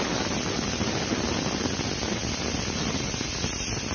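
Stovetop pressure cooker whistling: its weight valve lifts and vents a steady, loud, hissing jet of steam. This is the cooker's first whistle, the sign that full pressure has built up inside.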